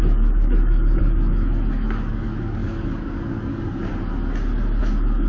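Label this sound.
rumble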